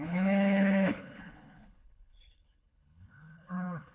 Sound effects > Animals
Restless Cattle Mooing
Some Angus cows and bulls in a mooing frenzy on family farm in the Ozarks, frantic because they were temporarily split up. Recorded maybe 20-30 meters away from the herd with Clippy EM272s into a Zoom H1n. Some light de-noise processing applied, but more is needed if you want to completely isolate the moos from the birds and frogs in the background.
animal, rural, moo, herd, field-recording, barn, nature, zoom, pasture, bird, missouri, mooing, country, cattle, ox, cow, em272, countryside, field, izotope, grazing, steer, cows, farm, ozark, bull, frog, h1n